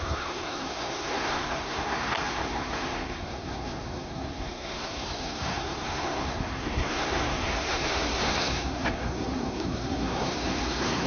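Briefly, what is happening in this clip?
Garden-hose spray nozzle spraying water onto a car's body panels and wheel: a continuous hiss of spray that swells and fades as the jet moves.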